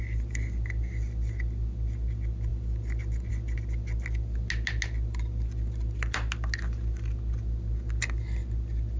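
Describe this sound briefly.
A small stick scraping pressed eyeshadow out of a plastic makeup palette.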